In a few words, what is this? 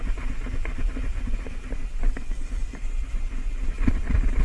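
handling noise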